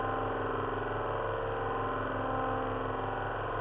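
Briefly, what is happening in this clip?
Simulated drone of an Avro Lancaster's four Rolls-Royce Merlin V12 engines running steadily, mixed with fan-heater noise standing in for the propellers. Each engine is set to a slightly different speed, and the low end pulses evenly.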